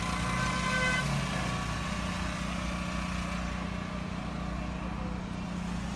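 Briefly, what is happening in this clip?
Road traffic: a steady engine drone.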